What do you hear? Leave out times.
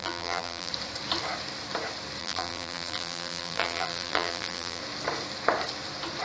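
Chopped onions sizzling in hot oil in a frying pan as they are fried until reddish-brown, with a spatula scraping and knocking against the pan as they are stirred.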